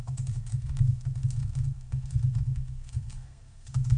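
Typing on a computer keyboard: a fast, irregular run of keystrokes, over a low steady hum.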